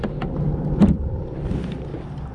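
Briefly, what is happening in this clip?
Wind on the microphone and small waves lapping at a plastic kayak.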